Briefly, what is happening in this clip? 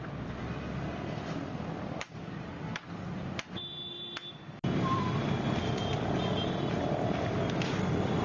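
Street traffic noise with scattered sharp clicks and knocks through the first part.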